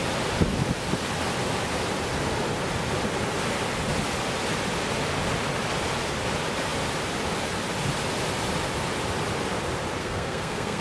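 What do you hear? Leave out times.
Surf washing over a rocky shore: a steady, even rushing hiss with no distinct wave breaks standing out.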